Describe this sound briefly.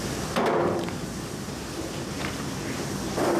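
Kitchen work with seafood: a few knocks.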